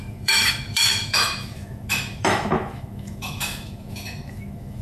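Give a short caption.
Metal spoon clinking and scraping against ceramic dishes as coleslaw is scraped from a bowl onto a plate and spread out.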